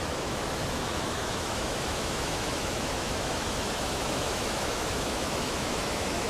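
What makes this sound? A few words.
waterfall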